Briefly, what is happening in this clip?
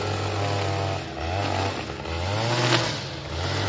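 Husqvarna 545RX two-stroke brushcutter fitted with a trimmer-line head, running at cutting speed as it trims weeds from between brick paving stones.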